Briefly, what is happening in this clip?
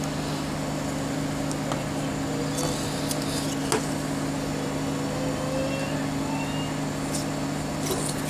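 Spring-loaded desoldering pump snapping as it sucks solder from relay pins on a circuit board.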